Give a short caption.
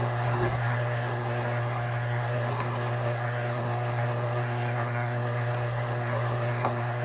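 Metal lathe running with its four-jaw chuck spinning, a steady low hum and a steady whine over a noisy hiss from turning a tool-steel cam.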